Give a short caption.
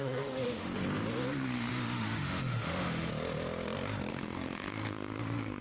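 Off-road dirt bike engines revving hard, the pitch rising and falling again and again as the throttle opens and closes.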